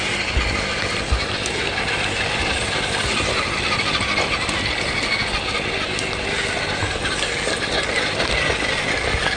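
RC crawler truck's electric motor and drivetrain running with a steady whine as it crawls along a dirt trail.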